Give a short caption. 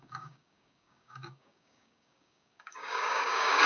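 Toy model buses being handled and set down on a hard tabletop: scattered clicks and light knocks.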